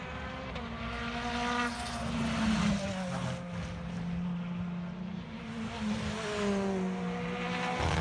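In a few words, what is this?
race car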